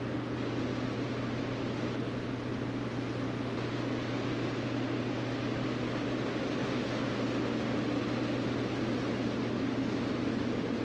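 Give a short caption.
Steady ventilation noise, as from large fans: an even whooshing hiss with a constant low hum underneath, unchanging throughout.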